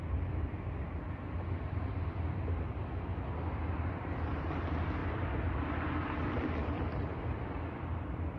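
NS SLT electric multiple unit running near the level crossing: a steady low hum under a rushing noise that swells about three and a half seconds in and eases off near the end.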